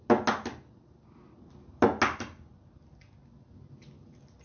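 Eggs cracked on the rim of a stainless-steel mixing bowl: two sharp knocks about two seconds apart, each followed by the shell breaking open, and a small click near the end.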